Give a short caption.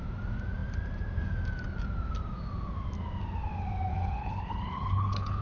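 An emergency-vehicle siren wailing, its pitch rising, falling and rising again slowly over the whole span, over a steady low rumble. A few light clicks of small metal parts being handled sound over it.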